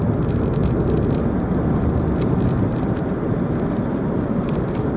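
Steady road and engine noise of a car driving, heard from inside the cabin: a dense, even rumble with scattered light clicks.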